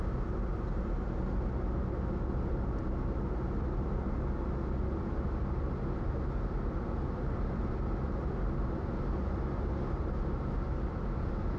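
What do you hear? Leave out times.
Car driving at road speed: steady tyre and road rumble.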